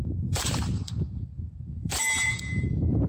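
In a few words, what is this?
pistol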